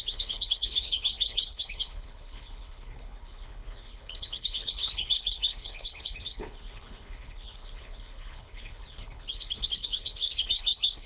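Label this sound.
songbird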